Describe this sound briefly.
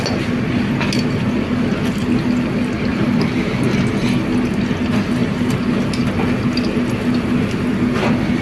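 Battered enoki mushrooms sizzling in deep-fryer oil, a steady crackling hiss over a constant low hum, with a few sharp clicks.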